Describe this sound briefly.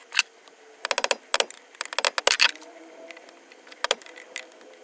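Irregular sharp clicks and light metal knocks, some in quick runs, from the old car horn and a small steel block being handled against a steel bench vice.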